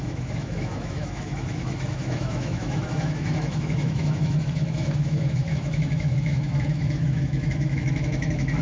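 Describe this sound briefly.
Classic American muscle cars' engines rumbling loudly as they pull out one after another.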